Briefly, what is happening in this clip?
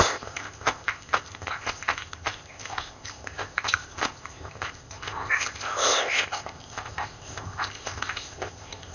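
Close-up eating sounds of a person chewing and biting food: many small wet clicks and soft crunches, with a few louder noisy bursts.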